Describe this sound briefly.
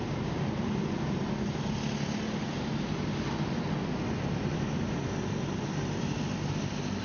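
Steady road and engine noise of a car at highway speed, heard from inside the cabin.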